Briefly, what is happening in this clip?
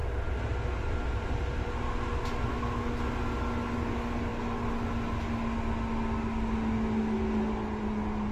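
Seibu 2000 series electric train running between stations, heard inside the car above the line breaker.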